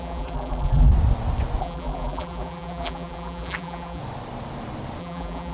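A soft, low puff of breath about half a second in, as a smoker exhales after drawing on a small cigar, over a faint outdoor background, with a couple of faint clicks later on.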